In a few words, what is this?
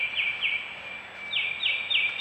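animal call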